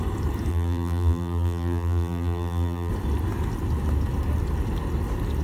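Egg frying in oil in an aluminium pan, sizzling steadily with small crackles, over a steady low rumble.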